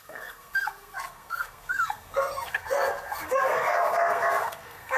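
Labrador puppy whining and yelping in short cries that bend up and down in pitch, while held to be given a dose of dewormer syrup. The cries grow louder and come close together about halfway through.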